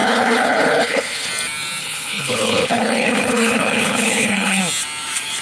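Bull terrier growling in long, drawn-out bursts while its nails are done with an electric nail grinder: the dog's anger at having its nails handled. One growl breaks off about half a second in, and another runs from about two and a half to four and a half seconds in and drops in pitch as it ends.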